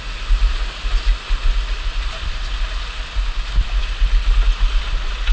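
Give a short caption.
Skis sliding and scraping over thin, slushy spring snow.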